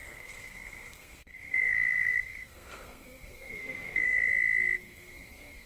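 A wild animal's steady high-pitched call in the forest, swelling much louder twice for under a second each, a couple of seconds apart.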